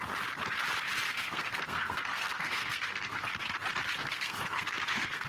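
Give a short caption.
Steady rush of a passenger train running at speed, heard from a coach window: rolling wheels on the rails mixed with wind rushing over the microphone.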